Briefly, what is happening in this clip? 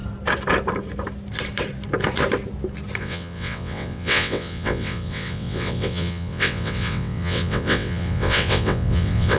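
Irregular sharp clicks and crackles from a flat prying blade and a thin sheet of OCA film being worked under the edge of a phone's shattered screen glass to free the display from its frame.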